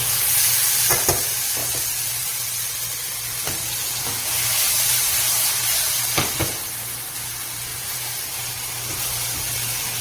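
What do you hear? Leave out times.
Spaghetti with olives, onions and oil sizzling in a hot stainless steel skillet while it is stirred and tossed with a spatula.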